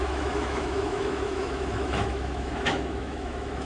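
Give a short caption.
Heavy diesel construction machinery running steadily.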